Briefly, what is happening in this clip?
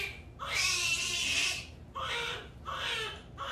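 Newborn baby crying just after birth.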